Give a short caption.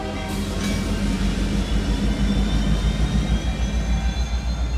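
A Union Pacific diesel locomotive's air horn sounding the grade-crossing signal of long, long, short, long blasts. The low rumble of the locomotive follows as it reaches the crossing.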